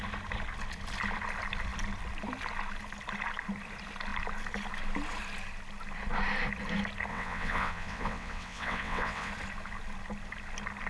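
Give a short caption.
Kayak moving through rough water: paddle splashes and waves slapping against the hull in uneven bursts.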